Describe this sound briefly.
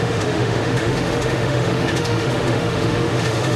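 Tractor diesel engine running steadily at idle, with an even, unchanging note.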